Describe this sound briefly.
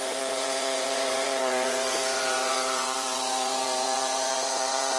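Allis-Chalmers 410 garden tractor's engine running steadily under load while driving a rear-mounted rototiller through soil.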